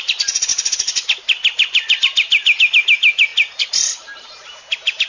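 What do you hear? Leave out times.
Kapas tembak bulbul singing: soft scattered chirps.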